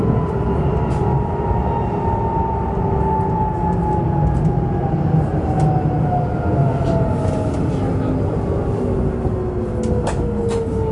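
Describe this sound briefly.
Duewag B80D light-rail car on the move: a steady rumble of wheels and running gear with a constant whine.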